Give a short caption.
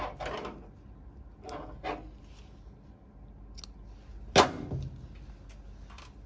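Metal surgical instruments, a needle holder and scissors, handled while tying and cutting a suture: several short bursts of clicking and rustling.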